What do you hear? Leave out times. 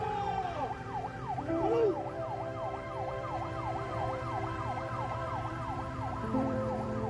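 Police car siren in a fast yelp.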